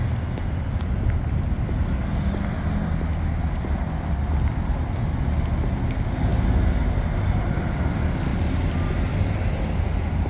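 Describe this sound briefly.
City street traffic: cars driving past at an intersection over a steady low rumble.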